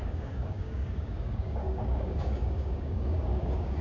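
Inside an MTR C-Train subway car pulling out and gathering speed: a steady low rumble of wheels on rail that slowly grows louder, with two sharp clacks, about halfway through and near the end.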